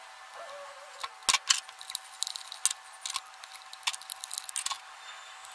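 Utility knife blade prying and scraping along the plastic seam of a Zebronics Noble Bluetooth speaker's casing, making faint, irregular small clicks and scrapes as the housing is worked open.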